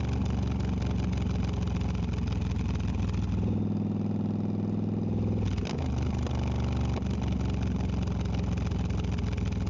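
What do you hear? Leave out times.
Yamaha V Star 1300's V-twin running on the move through loud Hard Krome drag pipes.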